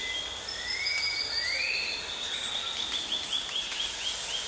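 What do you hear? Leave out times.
Tropical forest ambience: birds singing descending runs of notes and short rising calls over a steady high insect drone.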